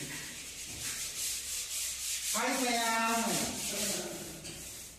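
Paint roller rolling over a painted wall, a rubbing hiss in repeated strokes. About three seconds in, a brief pitched tone rises and then falls.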